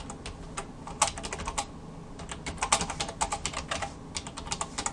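Computer keyboard being typed on in quick, uneven runs of keystrokes, with a brief pause about two seconds in.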